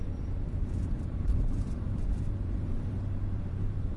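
Steady low rumble of a car being driven at road speed: engine and road noise heard from inside the cabin.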